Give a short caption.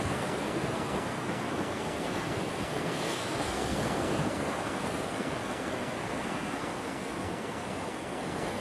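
Sea surf washing and breaking among shoreline boulders.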